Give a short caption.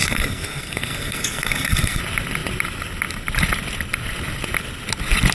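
Dartmoor Hornet mountain bike riding fast down a dry dirt trail: a continuous rolling rumble from the tyres on dirt and dry leaves, broken by many sharp rattles and knocks as the bike hits bumps.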